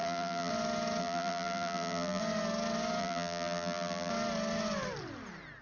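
Tarot 250 quadcopter's brushless motors and propellers whining steadily at one pitch, heard loud from its onboard camera. About five seconds in, the whine drops quickly in pitch and fades out as the motors spin down with the quad resting on the ground.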